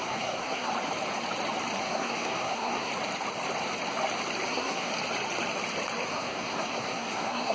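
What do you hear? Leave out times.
Steady rushing of running water, even throughout.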